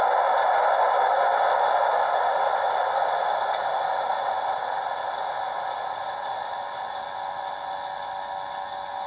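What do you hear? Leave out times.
Class 91 electric locomotive sounds from a model's DCC sound decoder.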